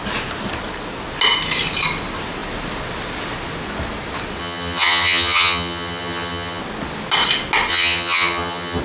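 Metal spoon clinking against a glass bowl of melted white chocolate. Three short bursts of a few sharp, ringing clinks each come about a second in, near the middle and near the end.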